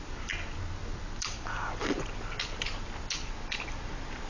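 Close-miked eating sounds: a person chewing a mouthful of kimchi stew, with about seven short sharp clicks and smacks scattered through it.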